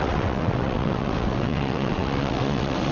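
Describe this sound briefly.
Ocean surf breaking and washing over the rocks close by, a steady loud rushing wash, with wind buffeting the microphone.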